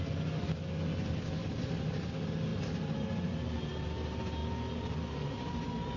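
Dennis Trident double-decker bus heard from inside, its engine and driveline running with a steady drone. Over it a thin axle whine climbs in pitch partway through as the bus gathers speed.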